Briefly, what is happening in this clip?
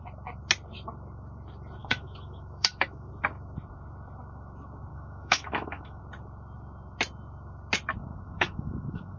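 Knife clicking and tapping against a wooden cutting board as vegetables are cut, sharp irregular taps over a steady low background hum.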